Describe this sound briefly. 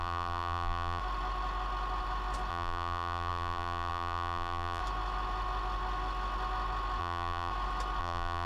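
Flatbed tow truck running at a steady speed while its winch drive pulls a wrecked SUV up onto the bed, with a steady high whine over the engine.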